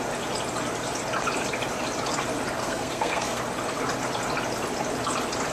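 Aquarium water trickling and dripping: a steady, fairly faint splash with many small plinks, a couple of them a little louder.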